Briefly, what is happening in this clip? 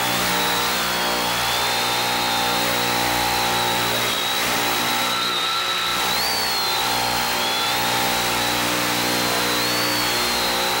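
Quadcopter electric motors and propellers hovering, a steady loud buzz of several tones over hiss as heard through an analog FPV video link's audio channel. A high whine wavers slightly in pitch as the motors make small corrections.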